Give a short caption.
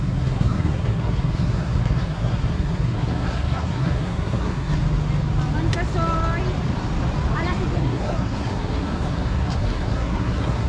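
Busy street traffic: vehicle engines idling and passing.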